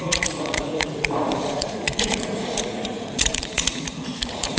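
Metal clicks and clinks of rope access hardware (carabiners and a rope descender) being handled and clipped on a harness, with a few sharper clicks between three and four seconds in.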